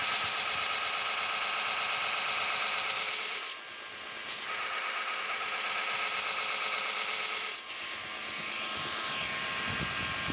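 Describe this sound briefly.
Homemade belt grinder running, its abrasive belt grinding a steel cleaver blank held flat on the platen. A steady grinding hiss that breaks off briefly a few times.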